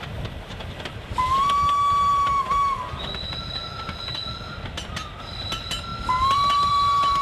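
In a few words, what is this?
steam whistle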